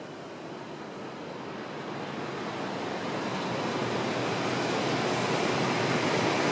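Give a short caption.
Shinkansen train passing at speed on the elevated line.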